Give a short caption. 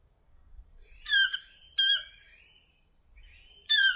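Keel-billed toucan calling.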